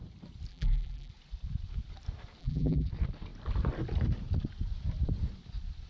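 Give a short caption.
A small boat moving on a calm river.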